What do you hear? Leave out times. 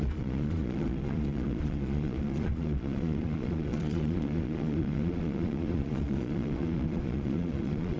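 Cabin noise inside a Boeing 737-800 rolling out along the runway after landing: a steady low rumble of the wheels and engines.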